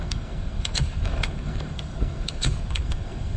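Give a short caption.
Hand staple gun firing staples through a plastic tarp into the wooden frame beneath.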